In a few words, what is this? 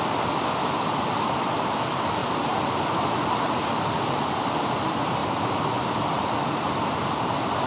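rain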